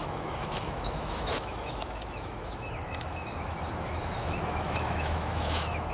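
Footsteps crunching through dry grass and dead leaves, a few irregular steps with a pause in the middle.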